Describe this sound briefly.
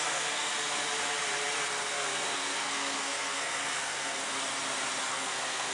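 Alstom Class 390 Pendolino electric train pulling away from a station: a steady loud whirring hum of traction equipment and wheels on rail, with a faint whine that shifts in pitch.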